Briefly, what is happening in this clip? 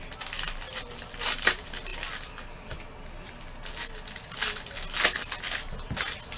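Trading card pack wrappers crinkling and tearing as packs are ripped open, and the cards inside are handled.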